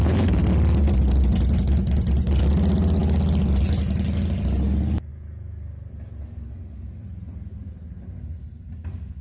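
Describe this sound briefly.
Harley-Davidson Evolution V-twin running loud through Vance & Hines Big Shots Long pipes as the Heritage Softail pulls away.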